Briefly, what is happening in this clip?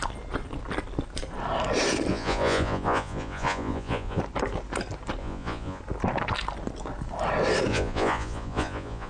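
A person eating close to the microphone: chewing and crunching mouthfuls.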